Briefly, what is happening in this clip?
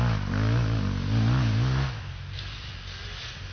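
Enduro motorcycles revving hard as they ride past, engine pitch swinging up and down with the throttle.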